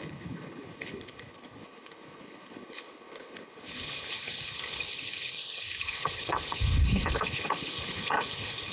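Food being handled at a wooden tray of flour: faint clicks at first, then over a steady hiss a few sharp taps and a dull thump near the end, as fish are worked in the flour.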